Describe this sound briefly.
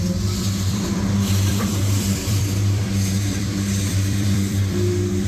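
Covered hopper cars of a freight train rolling past at close range: a loud, steady rumble of steel wheels on the rails.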